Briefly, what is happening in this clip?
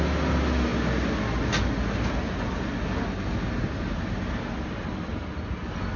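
Open military jeep being driven on a dirt track, heard from the driver's seat: a steady engine drone with wind and road rumble.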